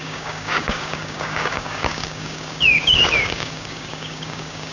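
Footsteps through dry woodland undergrowth, with a few sharp twig cracks. About three seconds in, a bird gives a short call of a few quick chirps.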